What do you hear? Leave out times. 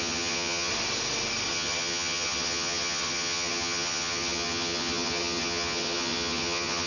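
1995 Haas VF-3 CNC vertical mill cutting an aluminium block with an end mill in very small steps: a steady loud hiss of spindle and cutting.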